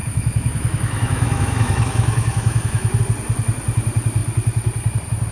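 Motorcycle engine idling close by, a steady low putter with rapid even pulses.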